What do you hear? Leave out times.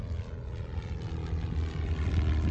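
Small propeller airplane climbing out and flying overhead, its engine and propeller note sliding down in pitch as it passes.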